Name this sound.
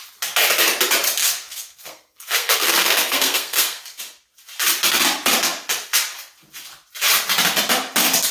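duct tape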